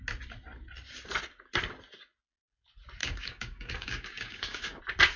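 Sheets of paper notes being handled and shuffled: a run of light clicks and rustles, broken by a moment of dead silence about two seconds in.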